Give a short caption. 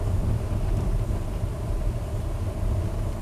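A car driving slowly, with a steady low engine and tyre rumble heard from inside the cabin and a few faint ticks.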